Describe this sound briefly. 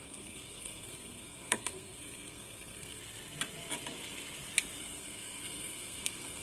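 Marinated chicken legs sizzling steadily in butter in a frying pan.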